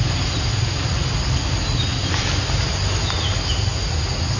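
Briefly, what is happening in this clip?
Steady high-pitched insect drone over a continuous low rumble, with a few faint short chirps and clicks.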